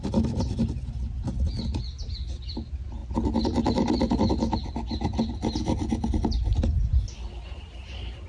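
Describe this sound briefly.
Hands working at a wooden workbench: a pencil scratching marks on a wooden stick, with rubbing and handling of twine and a few sharp knocks on the wood. Small birds chirp briefly in between.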